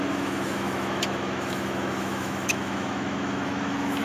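Steady railway-platform din: a continuous low machine drone over an even wash of background noise, with a few faint clicks.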